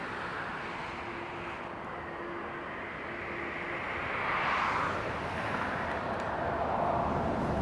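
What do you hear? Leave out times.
Approaching passenger train hauled by an E-30 class electric locomotive.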